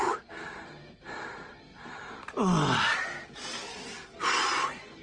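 A man breathing hard to recover between exercise intervals: loud, open-mouthed breaths, with a voiced exhale that falls in pitch about two and a half seconds in and another loud breath shortly before the end.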